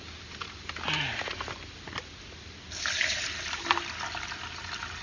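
Hot water being poured into a camp cooking pot of rice, a rushing, splashing hiss that starts suddenly about three seconds in, after a few light clicks.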